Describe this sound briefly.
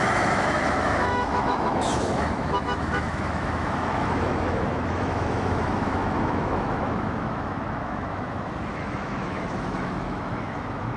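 Heavy truck engines passing close by on a road.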